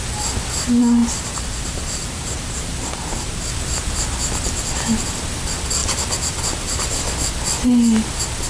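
Pencil shading on paper over a sketchbook: quick scratchy strokes repeating throughout, densest a little past the middle. Two short voice sounds cut in, about a second in and again about seven and a half seconds in.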